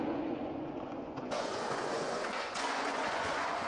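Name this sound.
skateboard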